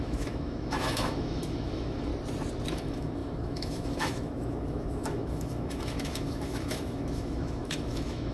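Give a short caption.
Crisp tortilla chip scoops being handled and set down on a parchment-lined pan: faint, scattered clicks and crinkles of dry chips against each other and the paper.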